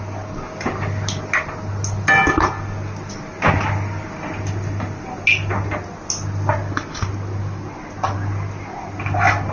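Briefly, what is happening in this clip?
Perforated steel slotted spoon clinking and scraping against a steel kadai and a plate as fried pakoras are lifted out of hot oil and set down. Scattered sharp metal taps.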